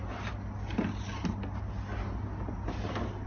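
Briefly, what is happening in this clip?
Several light knocks and clatters over a steady low hum.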